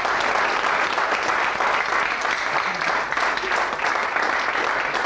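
Audience applauding: many hands clapping steadily in a hall.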